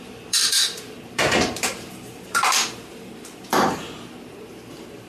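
A glass jar and other small items clinking and knocking against a hard counter: four short clatters about a second apart.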